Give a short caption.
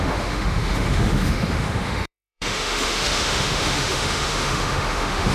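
Heavy dump truck's diesel engine running while its tipper bed is raised and soil slides out of the back. The sound is steady and is broken by two brief silent gaps.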